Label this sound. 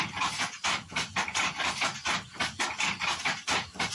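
hawk chick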